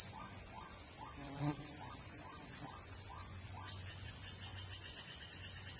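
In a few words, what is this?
insect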